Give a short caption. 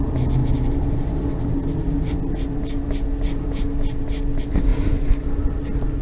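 Colored pencil shading on coloring-book paper: quick, continuous scratchy back-and-forth strokes as colour is built up around the edges of an area. A faint steady hum runs underneath.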